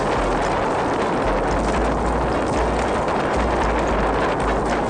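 Water rushing and splashing along a Sunfish sailing dinghy's hull as it sails, with wind buffeting the microphone in uneven low gusts.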